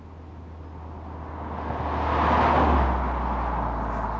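Mazda MX-5 ND with an Ulter-Sport centre-exit sports exhaust, its bypass valve closed, driving past: the engine and exhaust note grows louder to a peak nearly three seconds in, then fades away.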